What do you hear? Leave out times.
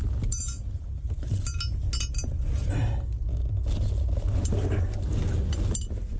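Rummaging through rubbish inside a dumpster: plastic and paper rustling.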